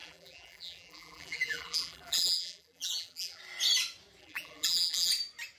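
Caged birds in a pet bird shop chirping and squawking: short, high-pitched calls from several birds, coming about every second.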